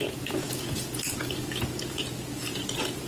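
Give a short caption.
Close-miked chewing and small wet mouth clicks of someone eating cheese fries and fried fish, over a low steady hum.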